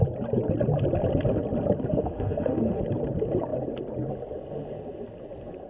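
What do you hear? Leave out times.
Scuba diver breathing through a regulator underwater.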